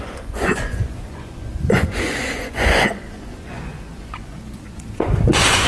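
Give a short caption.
A person breathing out hard in a few breathy puffs while stretching.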